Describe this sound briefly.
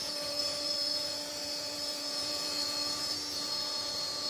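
Holztek R1325-3BF three-spindle CNC nesting router cutting and drilling an industrial wood panel, its spindles whining at steady pitches over the noise of the cut.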